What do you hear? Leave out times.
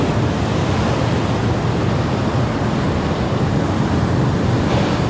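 Rough ocean surf breaking and washing over rocks: a steady, unbroken rush of noise.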